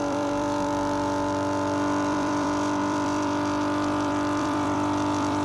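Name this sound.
transfer pump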